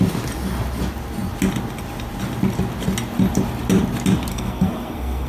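Handling noise of metal airbrush fittings: a handful of light clicks and taps as the small cordless compressor is fitted onto the tee with the pressure gauge, the sharpest about three and a half seconds in.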